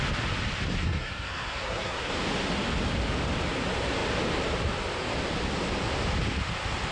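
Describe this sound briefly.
Heavy rain pouring in a severe thunderstorm, with wind gusting, steady throughout.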